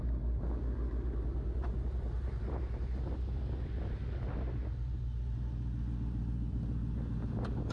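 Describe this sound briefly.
Supercharged V8 muscle car engine running with a steady low drone.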